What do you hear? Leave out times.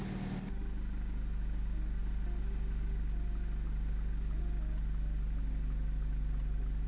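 Turbocharged four-cylinder engine of a 2016 MINI John Cooper Works, fitted with a REMUS exhaust, idling steadily.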